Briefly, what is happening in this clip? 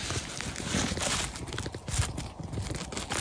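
Rustling, crackling and scattered light knocks from a phone being handled and turned, with clothing moving against it inside a hunting blind.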